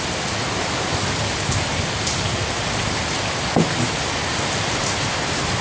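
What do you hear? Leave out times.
Steady rain falling, an even hiss with scattered drips and ticks.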